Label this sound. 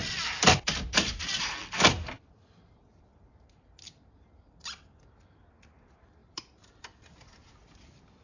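cordless driver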